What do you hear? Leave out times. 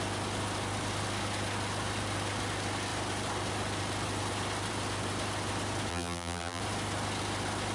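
An 18 HP diesel engine driving a plastic grinder, running steadily with a strong low hum.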